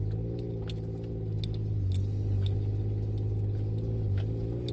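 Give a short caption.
An off-road SUV's engine running at low speed, heard from inside the cab, its note wavering up and down as it crawls along the trail. Light rattles and clinks come from loose items in the cab over the bumps.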